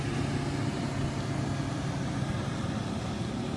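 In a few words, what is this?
boat engine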